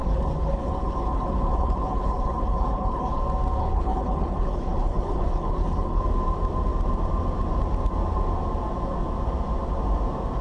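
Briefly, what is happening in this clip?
Car cabin noise picked up by a dashboard camera: a steady low road and engine rumble while driving.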